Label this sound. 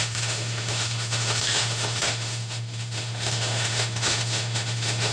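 rustling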